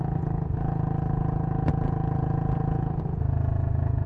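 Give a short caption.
Royal Enfield Bullet 500 single-cylinder engine with a Punjab long-bottle exhaust.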